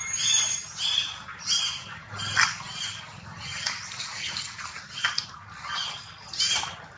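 Short, high-pitched animal squeaks or chirps repeating about twice a second.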